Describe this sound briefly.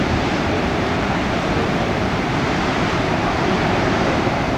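Steady roar of heavy ocean surf, big waves breaking into white water.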